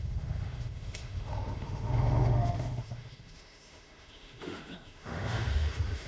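African elephants rumbling: a low rumble throughout, swelling into two louder calls, one about one and a half seconds in and one about five seconds in.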